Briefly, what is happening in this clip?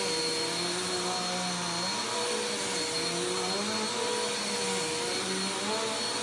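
Bagless upright vacuum cleaner running on carpet, its motor whine wavering up and down as it is pushed back and forth.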